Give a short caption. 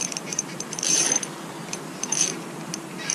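Small spinning reel turning during a slow lure retrieve.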